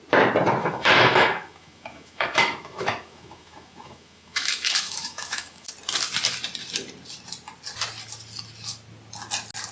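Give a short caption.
Rustling and crinkling as a sheet of paper is handled and pressed into a triangular wooden frame by hand.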